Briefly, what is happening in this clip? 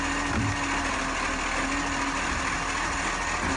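Iveco side-loader garbage truck's diesel engine running steadily while its hydraulic side arm lifts and empties wheelie bins.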